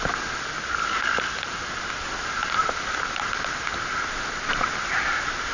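Bicycle riding over wet paving: a steady hiss of tyres on the wet surface, with a quick cluster of rattling knocks at the start and scattered clicks and knocks from the bike jolting over the brick path.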